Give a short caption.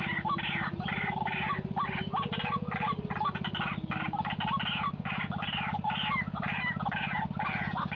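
White-breasted waterhens (ruak-ruak) calling.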